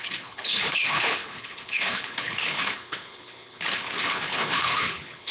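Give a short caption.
Two-post car lift's electric hydraulic pump motor running in four bursts.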